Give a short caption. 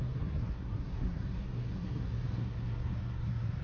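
Honda Rebel 1100 DCT's parallel-twin engine running steadily at cruising speed, mixed with wind rush and road noise as heard from a camera mounted on the motorcycle.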